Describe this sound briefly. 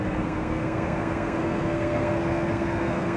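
SilverStone PF120 120 mm liquid CPU cooler's fan ramping up under full CPU load.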